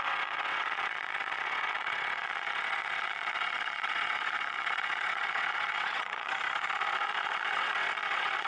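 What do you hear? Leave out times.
Mamod MM1 toy steam engine, flicked into motion by its flywheel, running steadily with the rapid hissing chuff of exhaust steam from its single oscillating cylinder.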